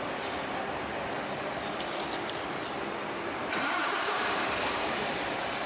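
Steady road traffic hum, with a sudden louder rush from a nearby vehicle about three and a half seconds in that fades away over about a second.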